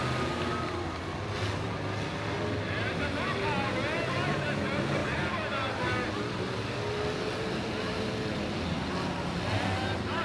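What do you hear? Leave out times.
Several stock demolition derby cars running at once, their engines revving up and down as they manoeuvre and collide in the arena, with crowd voices mixed in.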